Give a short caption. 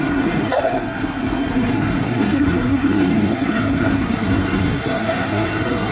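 MÁV/GYSEV class V43 'Szili' electric locomotive bringing a passenger train into a station.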